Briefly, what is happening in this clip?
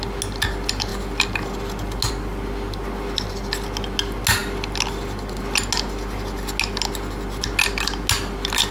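Rotary-dial combination padlock clicking as its dial is spun right and left, with the shackle held under tension. The clicks come in quick runs broken by pauses, with a few louder single clicks in between.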